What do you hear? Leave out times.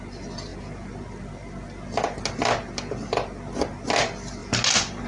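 Low steady room hum.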